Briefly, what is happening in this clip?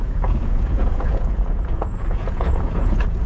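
Four-wheel-drive vehicle driving over a loose gravel and rock road, heard from inside: a steady low rumble of engine and tyres, with frequent small knocks and rattles as the wheels go over stones.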